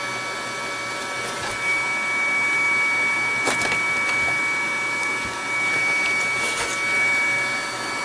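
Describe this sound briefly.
A steady electric whir with several constant tones, broken by a few sharp clicks and knocks from tools on the motherboard as its capacitors are desoldered.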